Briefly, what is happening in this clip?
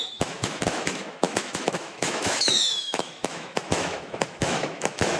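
Aerial fireworks going off in quick succession: many sharp bangs and dense crackling.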